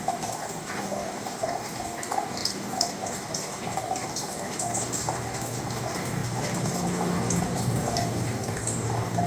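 Water trickling and dripping from the drain outlet of a Hanabishi water dispenser's reservoir into a plastic pitcher, as the container is emptied for cleaning. A low steady hum joins about halfway through.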